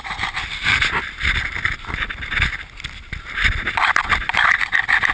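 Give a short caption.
Footsteps crunching through fresh snow.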